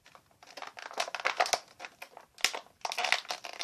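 Plastic toy packaging crinkling and crackling in irregular bursts as an action figure is worked out of its box tray.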